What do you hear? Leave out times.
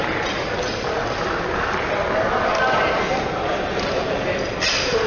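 Indistinct voices echoing in a large arena hall.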